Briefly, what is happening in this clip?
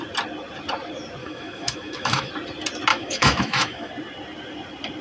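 Sporadic light clicks and taps of hands and side cutters working on a car stereo's harness wires, readying a speaker connection.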